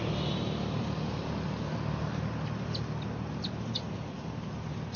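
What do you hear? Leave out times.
A motor vehicle's engine running off-camera, its low hum slowly fading as it moves away.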